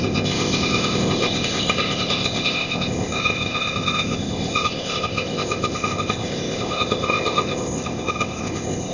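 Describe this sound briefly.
Band saw running and cutting a curve through a thick wooden cutting-board blank to shape its handle: a steady blade-and-motor noise with a high, wavering whine as the blade bites into the wood.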